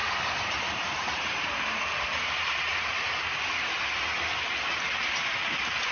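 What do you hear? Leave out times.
OO gauge model InterCity passenger train running along the layout track: a steady hiss and rumble of the wheels on the rails, with faint clicks.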